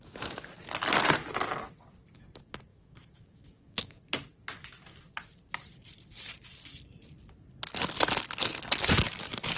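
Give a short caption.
Plastic and foil snack wrappers crinkling and being torn open by hand in irregular bursts, including a foil bag of cheese crackers being rustled through and a clear cellophane cookie wrapper being crinkled.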